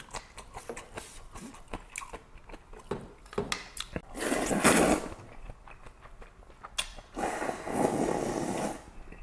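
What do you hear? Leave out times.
Close-up eating sounds of cold soybean noodle soup: four loud slurps of noodles and broth.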